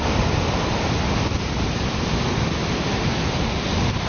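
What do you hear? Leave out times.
Ocean surf breaking and washing up a sandy beach, a steady rushing wash, with gusty wind buffeting the microphone in a low rumble.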